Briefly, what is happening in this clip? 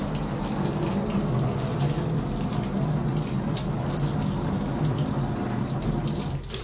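Shower head spraying a steady stream of water onto a screen-printing screen in a bathtub, rinsing out the uncured emulsion.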